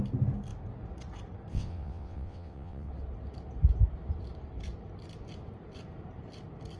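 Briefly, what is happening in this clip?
Cats running and pouncing on a floor mat: irregular soft thumps of paws landing.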